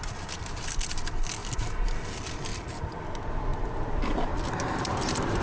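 Aluminium foil wrapping crinkling and scraping as a foil parcel is handled and pulled open by hand, with many scattered crackles.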